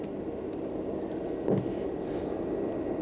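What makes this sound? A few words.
fan heater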